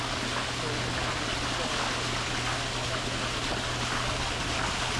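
A boat's motor running steadily with a low, even hum, under a wash of wind and water noise.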